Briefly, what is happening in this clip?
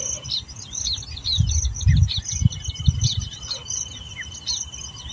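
A flock of baya weavers chattering, a dense, continuous stream of rapid, high chirps from many birds.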